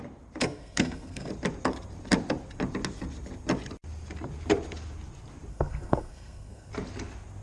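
Irregular sharp clicks and knocks of a Nissan Almera N15's black plastic outside door handle being worked into its opening in the front door's sheet metal.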